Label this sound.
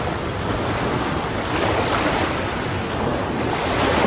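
waves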